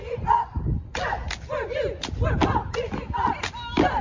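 Cheerleaders chanting a cheer together, punctuated by sharp claps and thuds from hands and stomping feet.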